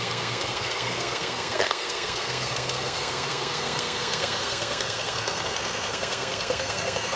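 Paddle wheels of a model paddle steamer churning the water, a steady splashing patter, with a faint low hum from the drive that fades about halfway through.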